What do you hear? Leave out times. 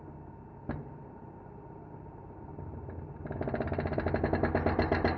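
Shop press forcing a new wheel hub bearing into the steering knuckle: a steady mechanical hum with one click.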